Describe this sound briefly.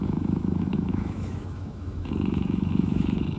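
Senior tabby cat purring while being stroked, a low rumble that swells and dips with each breath.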